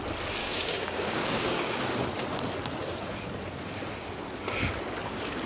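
Sea surf washing on a rocky shore, with wind buffeting the microphone.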